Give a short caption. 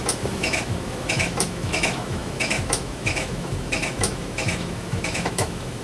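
Automatic blood pressure cuff on a SureSigns VS3 patient monitor deflating in steps during the measurement.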